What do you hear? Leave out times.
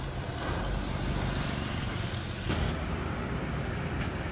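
Heavy trucks on a wet road.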